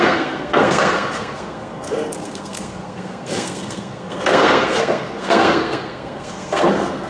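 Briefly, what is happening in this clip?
Gloved hands thumping a Ford Focus Mk1 front wing panel to seat it into place on the car.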